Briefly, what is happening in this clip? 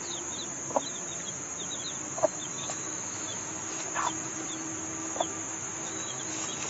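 Dominique hen and her young chicks: the chicks peep with many short, high chirps while the hen gives occasional low clucks, fairly quiet, over a steady high insect drone.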